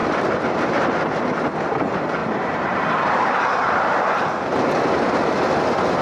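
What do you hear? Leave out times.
Steady road and engine noise of a car driving, heard from inside the cabin.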